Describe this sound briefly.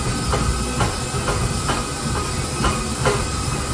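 Stand mixer running steadily as it churns ice cream base.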